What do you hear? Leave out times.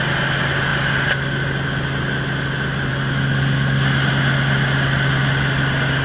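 Cabin noise of a Robinson R44 helicopter in cruise flight, heard from inside the cockpit: a steady engine and rotor drone with a strong low hum.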